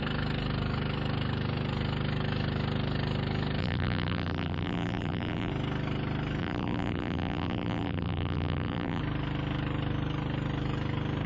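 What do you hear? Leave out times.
Boat engine running steadily under way, an even low drone with a constant rush of wind and water over it.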